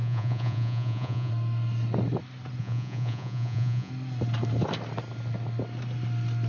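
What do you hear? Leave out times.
L&T-Komatsu PC200 hydraulic excavator's diesel engine running steadily under digging load, with a whine that shifts in pitch, and several clunks and rattles of earth and stones as the bucket digs and dumps into a truck.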